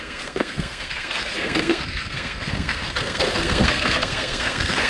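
Mountain bike running downhill over a wet, muddy, snow-dusted dirt trail: tyre rush with knocks and rattles from the bike over bumps, and wind on the microphone, growing louder as speed picks up.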